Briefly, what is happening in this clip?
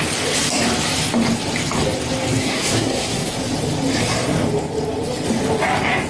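Hot ghee tempering sizzling in a metal kadhai as water is stirred into the dal.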